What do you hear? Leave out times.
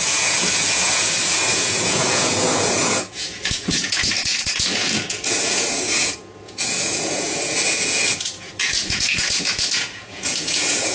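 Aerosol spray-paint can.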